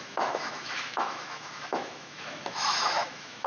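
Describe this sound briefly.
Chalk writing on a blackboard: a string of sharp taps as the chalk meets the board, with short scratchy strokes in between.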